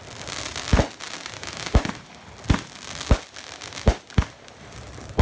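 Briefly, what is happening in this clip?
Aerial fireworks going off: about a dozen sharp bangs at uneven intervals, with a hissing crackle between them.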